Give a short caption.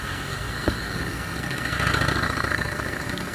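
A procession of large touring motorcycles riding past one after another at low revs, the engine sound swelling each time a bike passes close.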